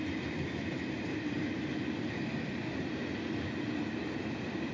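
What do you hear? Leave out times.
Freight train of Eanos and Eas bogie open wagons rolling past close by: a steady rumble of steel wheels on rail.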